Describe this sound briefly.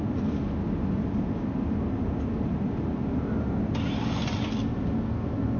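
A steady low machine rumble, like an engine running, with a few sharp clicks and two spells of hissing noise.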